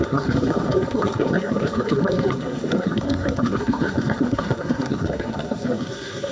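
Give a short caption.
Underwater recording of a scuba diver's regulator: dense bubbling and crackling from exhaled bubbles that swells and eases.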